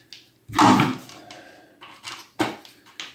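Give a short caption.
Irregular wooden knocks and clatter of pine drawer boards being picked up and set down on a wooden tabletop, with some handling of wooden dowels.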